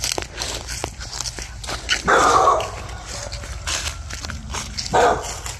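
A dog barking on guard, two barks: a longer one about one and a half seconds in and a shorter one near the end. Soft footsteps through dry leaves and grass sound between them.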